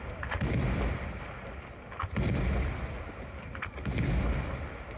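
Aerial firework shells bursting in a daytime smoke display: three loud bangs roughly a second and a half apart, each followed by a rolling low rumble.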